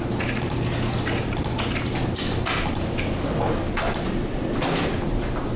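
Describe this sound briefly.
Irregular clicking of a computer keyboard and mouse over a low steady hum.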